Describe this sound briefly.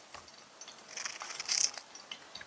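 A knife cutting up seasoning vegetables such as tomato and sweet pepper.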